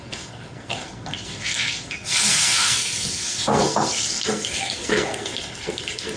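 Water running or splashing in a kitchen: a sudden rush about one and a half seconds in that fades away gradually. Two sharp knocks follow, the first of them the loudest moment.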